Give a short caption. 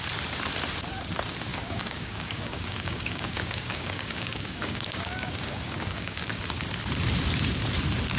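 Brushwood campfire crackling, with scattered sharp pops and snaps.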